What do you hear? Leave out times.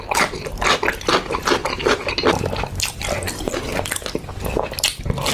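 Close-miked eating sounds.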